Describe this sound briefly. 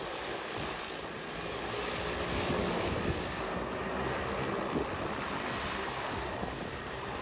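Single-engine turboprop floatplane, a de Havilland Canada DHC-3 Turbine Otter, running at low power as it taxis on its floats up to a dock, its propeller still turning, with wind buffeting the microphone.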